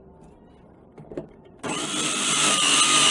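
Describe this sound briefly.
Light clicks and knocks as the mini chopper's bowl and lid are handled.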